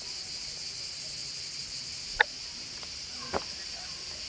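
Steady high-pitched chorus of insects, with two sharp clicks, about two and a half and three and a half seconds in.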